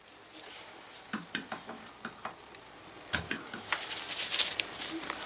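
Small metal clicks and clinks of a hand tool against the chrome handle and trim of a single-handle bathtub faucet while it is taken apart. The clicks are scattered at first and come thicker near the end.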